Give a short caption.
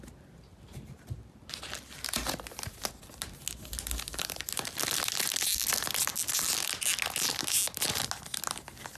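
Foil wrapper of a Magic: The Gathering Kaldheim set booster pack crinkling and tearing as it is ripped open by hand.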